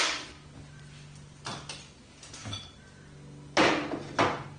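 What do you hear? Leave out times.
Metal tools clinking and knocking against a motorcycle engine and frame as the last engine mounting nuts and bolts are undone: scattered light clinks.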